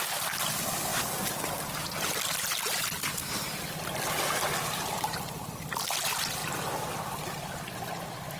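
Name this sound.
waves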